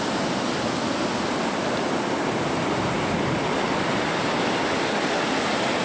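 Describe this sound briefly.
Heavy surf breaking on the beach, a steady rush of waves and white water.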